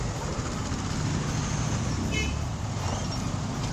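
KTM Duke 200 motorcycle's single-cylinder engine idling steadily under the rider, with rumbling noise on the helmet microphone. A brief high-pitched chirp sounds about two and a half seconds in.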